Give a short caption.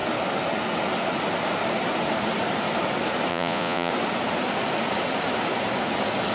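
Steady rushing water.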